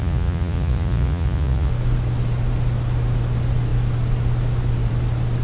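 A steady low hum with a constant hiss of background noise, unchanging throughout, and no other sound.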